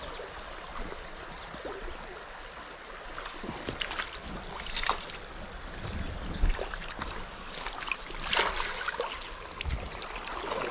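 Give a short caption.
Creek water running, with irregular splashing and sloshing of water rising and falling several times.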